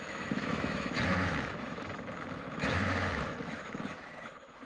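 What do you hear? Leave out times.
Power Wheels Dune Racer with 2000kv brushless motors and metal gearboxes driving on concrete.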